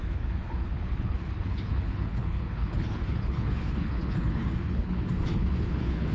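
Steady low rumble of road traffic on the avenue beside the promenade, with a few faint high ticks.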